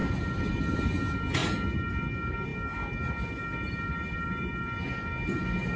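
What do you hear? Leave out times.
Freight train cars rolling past at a grade crossing: a steady low rumble of wheels on rail.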